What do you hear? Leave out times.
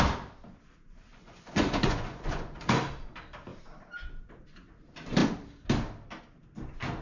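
Irregular metallic clunks, knocks and rattles from a K&J collapsible aluminum dog crate and its wheels being handled, as the wheels come off the bottom of the crate and go onto its top.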